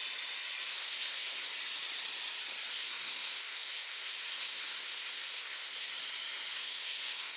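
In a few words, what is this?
steam locomotive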